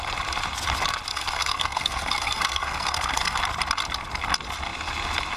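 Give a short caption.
Kellys Splash mountain bike rolling fast downhill over dirt and gravel: tyres crunching and the bike rattling and clicking over bumps, under a steady low rumble of wind buffeting the microphone.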